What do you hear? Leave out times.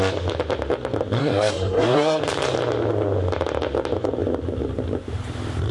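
BMW M4's twin-turbo straight-six through an active-valve sport exhaust with the valves open, accelerating hard through the gears: the revs climb and drop back with each shift.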